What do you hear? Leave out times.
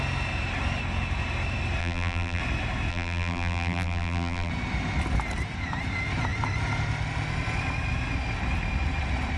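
Honda ST1300 Pan European's V4 engine pulling away from a standstill and accelerating.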